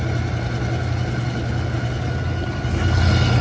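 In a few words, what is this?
washing machine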